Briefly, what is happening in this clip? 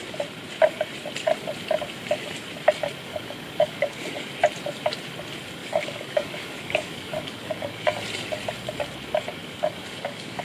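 Water buffalo grazing, tearing off mouthfuls of wet grass.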